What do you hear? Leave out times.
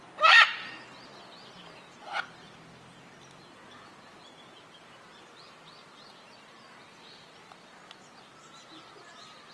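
Macaws screeching.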